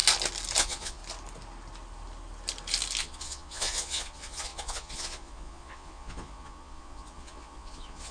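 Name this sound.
foil wrapper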